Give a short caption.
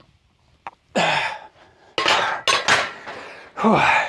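A man's heavy breathing through a set of barbell front squats.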